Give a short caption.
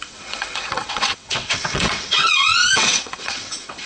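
A door being opened: knocks and thuds.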